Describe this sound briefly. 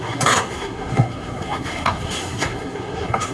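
Hands kneading soft, oiled dough in a stainless steel bowl: quiet squishing and rubbing, with a few light knocks and clinks against the steel bowl.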